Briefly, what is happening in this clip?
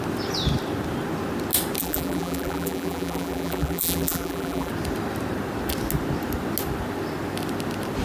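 Irregular small metallic clicks and ticks from a lock pick and tension wrench working the pins inside a Blossom 50mm padlock. They come in bunches with quieter gaps between, over a low steady hum.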